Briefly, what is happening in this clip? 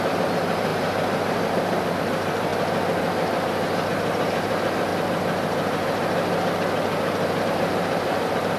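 ST44 (Soviet M62) diesel locomotive's two-stroke V12 engine running steadily with a low hum.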